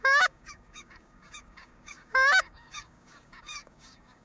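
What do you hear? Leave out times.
Loud, close goose honks, each breaking sharply upward in pitch.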